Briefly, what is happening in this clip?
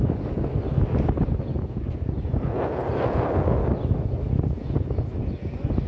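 Wind buffeting the microphone on the open top deck of a moving bus, swelling in several gusts, over a low, steady rumble of the bus and street traffic.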